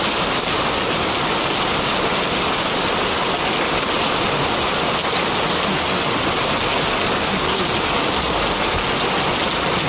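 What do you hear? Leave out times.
Heavy rain pouring steadily onto a wet street and pavement, a dense even hiss.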